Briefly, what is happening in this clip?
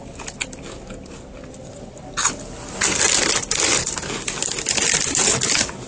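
Light crinkling of a Cheetos Flamin' Hot packet as a piece is taken out.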